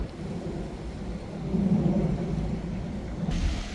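Outdoor rumble, with a low hum that swells about two seconds in and a hiss that suddenly grows louder about half a second before the end.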